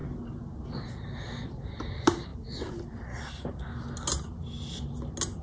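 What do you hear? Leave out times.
Small metal tools handled on a wooden workbench.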